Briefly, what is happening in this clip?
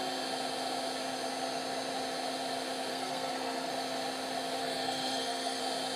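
Ryobi R18HG-0 18V cordless heat gun running steadily without its nozzle: a constant rush of blown air with a steady motor hum.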